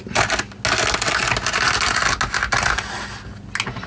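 Homemade plastic ballast applicator run along model railway rails, loose fine ballast grit pouring out with a dense crackling rattle for about two seconds before it stops, with a single click near the end.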